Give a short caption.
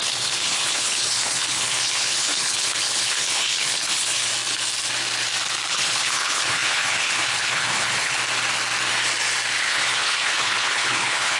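Sliced cabbage and onion sizzling as they are stir-fried in a hot nonstick wok, stirred with a wooden spatula.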